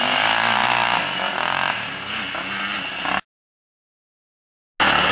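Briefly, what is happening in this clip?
Off-road quad and dirt-bike engines revving and easing off, rising and falling in pitch.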